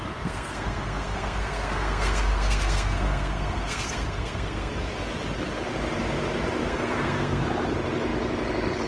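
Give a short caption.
Road traffic passing close by.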